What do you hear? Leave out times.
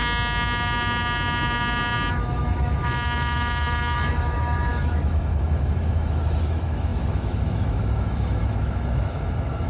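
The Hanseatic Inspiration's ship's horn sounding two long blasts as a salute.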